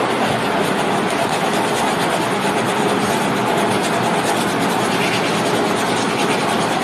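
Pen writing on paper, steady and continuous.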